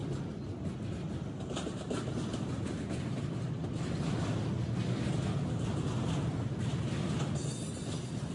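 Double-stack container train's well cars rolling past: a steady rumble of steel wheels on the rails with light clicking over the rail joints, and a brief high wheel squeal near the end.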